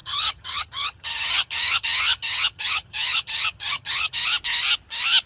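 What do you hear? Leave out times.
Drongo calls from a trapping lure recording.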